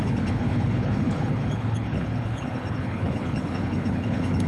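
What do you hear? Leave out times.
Steady low drone of an HGV lorry's diesel engine and road noise, heard inside the cab while driving at speed.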